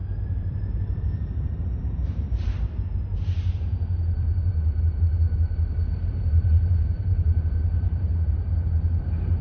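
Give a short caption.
AVR SD40-2R diesel-electric freight locomotive approaching and passing: its engine drone grows steadily louder.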